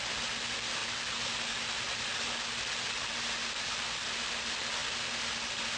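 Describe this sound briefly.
Steady hiss with a constant low hum underneath, unchanging in level throughout.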